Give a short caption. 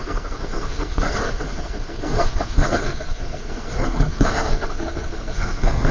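Fine steel nib of a Penbbs 491 fountain pen scratching across notebook paper in quick cursive strokes.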